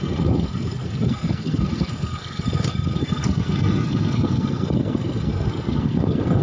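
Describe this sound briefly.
Small motorcycle engine running as the bike rides along a rough dirt trail, with wind rushing over the microphone; the low rumble surges and dips throughout.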